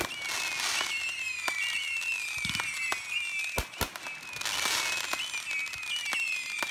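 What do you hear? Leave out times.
Aerial fireworks display: repeated sharp booms of shells bursting, over a near-continuous string of whistles that each fall in pitch.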